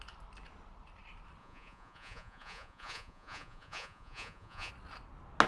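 Hand deburring tool's blade scraping the edge of the bore in an aluminium axle arm, in short repeated strokes about two to three a second, starting about two seconds in; it is clearing a burr so that a brass bush will fit. Two sharp knocks near the end are the loudest sounds.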